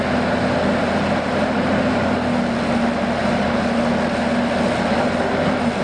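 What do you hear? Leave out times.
Sumitomo SH300 30-ton tracked excavator's diesel engine running steadily under work while the machine grades soil, its pitch dipping slightly now and then.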